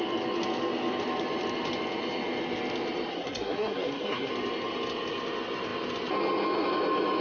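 Diesel engine sound of a model DB class 232 locomotive from an ESU LokSound decoder through an EM1 speaker, running steadily under load as the model hauls its wagons, with a few faint clicks from the track. About six seconds in, the engine sound steps up louder, with a higher tone added.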